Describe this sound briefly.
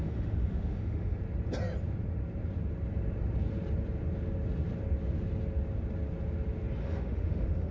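Road and engine noise of a moving car heard from inside the cabin.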